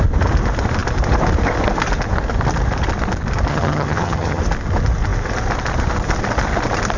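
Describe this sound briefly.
Steady wind rush on the microphone with tyres crunching and rattling over loose rocks and gravel as an electric mountain bike rides fast down a rough dirt track.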